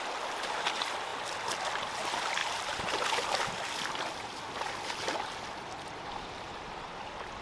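Fast, shallow river running over stones, with irregular splashes from wading boots stepping through the water.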